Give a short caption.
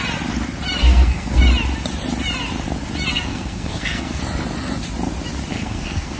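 A kitten purring faintly in an even rhythm while it plays.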